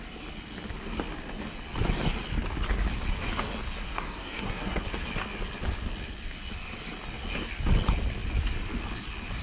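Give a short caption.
Vitus Mythique 29 mountain bike ridden along a dirt singletrack trail: steady tyre rumble with wind buffeting the microphone, and sharp knocks and rattles from the bike over bumps.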